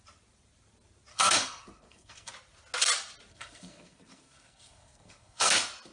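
A toy foam-dart blaster fired three times, each shot a sharp snap that fades quickly.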